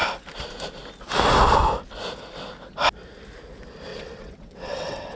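A man breathing hard close to the microphone: three loud, gasping breaths, the loudest about one and a half seconds in. A short sharp click comes about three seconds in.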